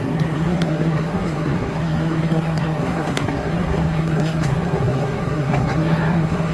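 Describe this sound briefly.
Cabin noise of an Airbus A340-300 taxiing: its four CFM56 engines idling along with the cabin air, a steady low hum that slowly swells and fades.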